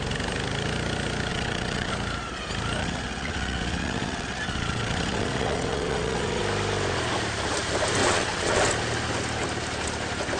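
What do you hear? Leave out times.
Ural sidecar motorcycle's boxer-twin engine running under way on a rough trail, its revs rising and falling with the throttle.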